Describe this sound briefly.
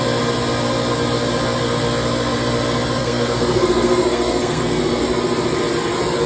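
Trane chiller running.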